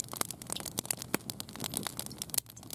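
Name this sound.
crackling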